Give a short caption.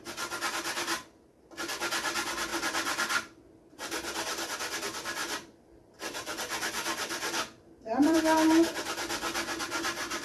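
Lime rubbed hard against a metal box grater to take off its zest.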